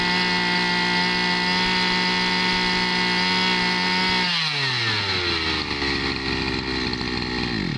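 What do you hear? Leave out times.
Maruyama 26 cc two-stroke brush cutter engine idling.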